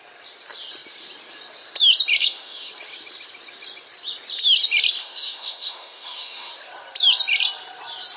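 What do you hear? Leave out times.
Sulphur-bellied flycatcher calling.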